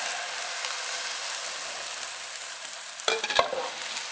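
Beaten eggs sizzling as they are poured into a hot electric skillet of rice, a steady hiss that starts suddenly and slowly fades. A wooden spoon stirring knocks and scrapes against the pan a few times from about three seconds in.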